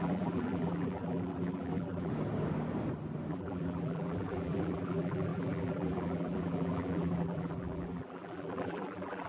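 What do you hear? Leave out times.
Jet-propelled whale-watch boat running at speed: a steady low engine hum under the rush of its churning wake, with wind on the microphone.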